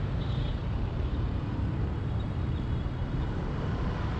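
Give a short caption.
Busy city street traffic heard from a moving vehicle: a steady low rumble of engines and tyres.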